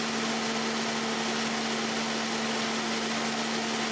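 Steady hiss with a low, even hum underneath, unchanging throughout; no distinct handling sounds stand out.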